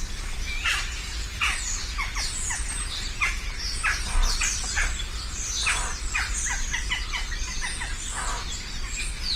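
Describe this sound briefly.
A flock of small birds in a leafy tree chirping and calling all at once, a continuous overlapping chatter of short, quick calls. A steady low rumble runs underneath.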